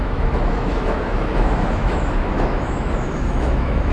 Pulaski Bridge, NY, Verenigde Staten - Bridge stairs
Zoom H4n Pro
November 2019